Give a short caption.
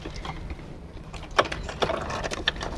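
Irregular clicks, knocks and rustling as wiring harnesses and plastic plugs are tucked into a Jeep Wrangler JK's plastic dash and a metal radio chassis is pushed back into the dash opening.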